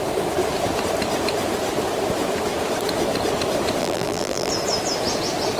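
Small stick campfire burning over a steady low rushing background, with occasional faint crackles. A bird trills briefly in the second half, and a louder pop or crackle comes at the very end.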